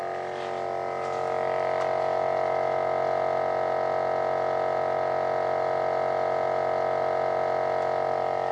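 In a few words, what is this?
vacuum sealer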